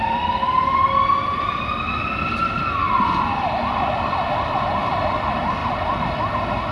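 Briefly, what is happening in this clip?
Emergency-vehicle siren.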